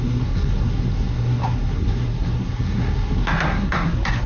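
Table tennis ball, a single faint tap, then a quick rally of about five sharp clicks as the celluloid ball hits paddles and table, over a steady low hum.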